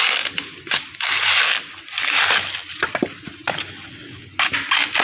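Dry crunching and cracking noises in several short spells, with a few sharp clicks between them.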